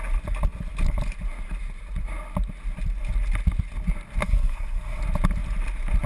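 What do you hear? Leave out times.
Helmet-camera sound of a downhill mountain bike ridden fast over a dirt forest trail: wind rushing over the microphone with a constant low rumble, and the bike rattling and knocking over bumps and roots.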